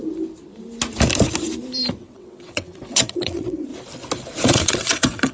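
Domestic pigeons cooing in a loft, their wavering low calls running on throughout. Cut through by loud, sharp bursts of flapping wings, about half a second in, a few times in the middle, and in a dense flurry near the end.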